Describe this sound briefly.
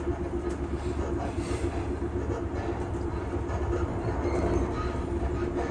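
Passenger train running along the track, heard from inside the carriage: a steady low rumble and hum with irregular clicks and knocks of the wheels over the rails.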